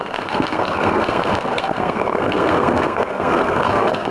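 Many distant firecrackers and fireworks going off across a city at once: a dense, unbroken barrage of small pops and bangs.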